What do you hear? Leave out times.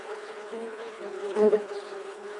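Swarm of giant honey bees (Apis dorsata) buzzing around their exposed comb: a steady, even drone, with a few thumps.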